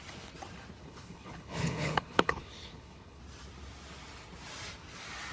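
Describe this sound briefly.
Engine oil trickling from the oil filter mount into a plastic drain pan.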